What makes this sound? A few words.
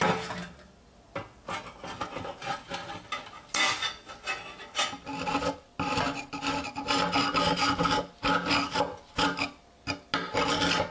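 metal file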